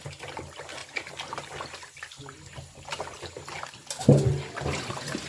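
Water trickling and splashing in a kitchen sink as meat is rinsed in water and vinegar, with small clicks of handling and a brief louder sound just past three and a half seconds in.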